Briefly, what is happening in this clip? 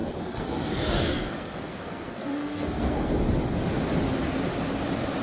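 Ocean waves and surf: a continuous rushing wash that swells and ebbs.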